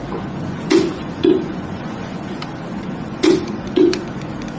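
YDL-983A pneumatic glue dispenser's valve clicking open and then shut about half a second later, in its automatic timed continuous-discharge mode. Each pair of clicks is one timed dispensing shot. The pair comes twice, about two and a half seconds apart.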